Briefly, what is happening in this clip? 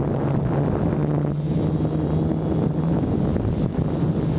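DJI F450 quadcopter's four brushless electric motors and propellers buzzing steadily, as heard from the GoPro on its frame, with a thin constant high whine above the hum. The hum's pitch rises and falls slightly a few times as the throttle changes.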